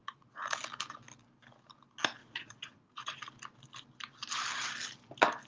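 Small cardboard box being pried open by fingers: scattered clicks, scratches and rustles of paperboard, with a sharp snap about two seconds in, a longer rustle near the end and another snap just before it ends.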